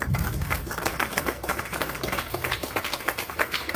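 Applause from a small audience, many hands clapping at once. It fills in quickly at the start.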